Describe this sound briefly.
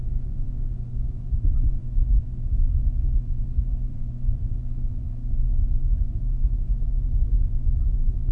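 Loud, uneven low rumble buffeting the microphone, with a couple of faint clicks.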